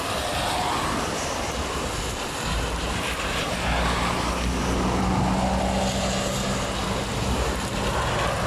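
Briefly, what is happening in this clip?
Steady rain with several cars driving past on a waterlogged road, each pass a swelling and fading hiss of tyres through water.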